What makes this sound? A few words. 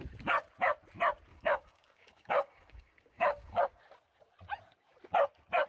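dog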